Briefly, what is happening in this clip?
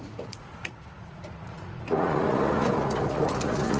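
A Ford F250 pickup being dragged by a wrecker's winch cable off its side and onto its wheels, crunching and snapping through brush and branches in two long stretches with many sharp cracks. Under it the M37 wrecker's engine runs steadily.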